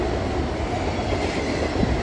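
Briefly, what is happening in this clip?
Freight train rolling past, its wheels clacking steadily over the rail joints with a continuous rumble.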